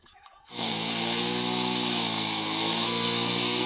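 ATV (quad bike) engine running hard while driven through mud, with a steady pitch that sags slightly in the middle and then climbs back. It cuts in abruptly under a second in, after faint voices.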